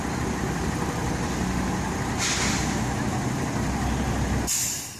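Heavy truck engine idling, with two short hisses of air about two and a half and four and a half seconds in. The low engine sound drops away briefly near the end.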